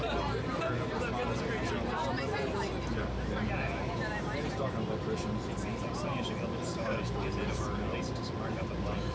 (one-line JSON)
{"title": "West Oakland Bart station /subway/ - ride through a tube towards San Francisco", "date": "2010-11-20 01:57:00", "description": "approaching West Oakland Bart /subway/ station and a ride through a tube under the SF Bay towards The San Francisco", "latitude": "37.81", "longitude": "-122.30", "altitude": "4", "timezone": "US/Pacific"}